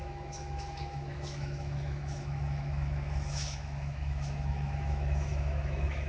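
Steady low drone of a Ro-Ro passenger ferry's engines and machinery, heard inside the passenger lounge and growing slowly louder.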